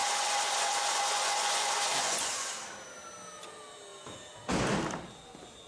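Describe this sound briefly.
1.8-litre turbo engine spun by its starter motor with the spark plugs out: an even, fast whir with a steady whine.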